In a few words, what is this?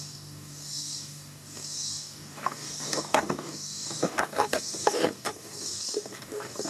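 vacuum cleaner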